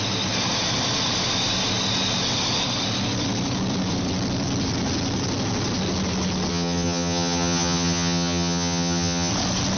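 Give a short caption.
Fountain race boat's inboard engine running steadily at idle on its trailer, cooled by water fed from a garden hose through the drive.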